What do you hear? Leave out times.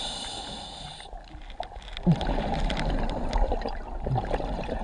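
Scuba breathing through a regulator underwater.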